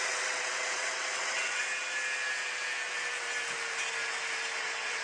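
Hand-held angle grinder running steadily, its disc grinding against wood to strip old dried glue from a chair's joint. A steady motor whine sits under the rough grinding noise.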